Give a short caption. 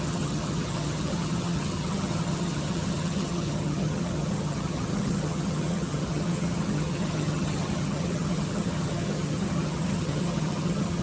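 A machine running steadily with a constant low hum.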